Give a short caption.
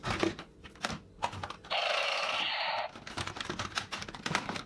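Plastic toy guns clattering and clacking against each other as they are handled and piled into a cardboard box.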